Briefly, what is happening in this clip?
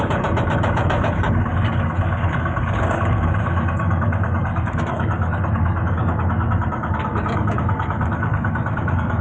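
Excavator-mounted hydraulic breaker hammering its chisel into rock with rapid, steady blows over the excavator's engine.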